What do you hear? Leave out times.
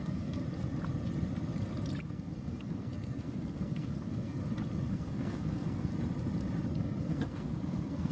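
Water poured from a jug over raw chicken in a steel pot and the chicken washed by hand, over a loud steady roar.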